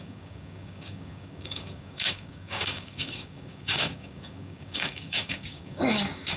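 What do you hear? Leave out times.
Small child's scissors snipping paper in short, irregular cuts along curvy lines, each snip a faint click.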